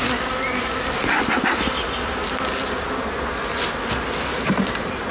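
Swarm of honeybees buzzing around an open box hive with a steady hum, the bees stinging. A few brief knocks, about one and a half seconds in and again near the end.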